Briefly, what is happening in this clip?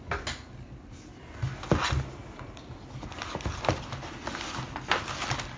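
Plastic sleeve and paper of a rolled diamond-painting canvas crinkling as they are handled, slid off and unrolled. It starts with a few light scattered rustles.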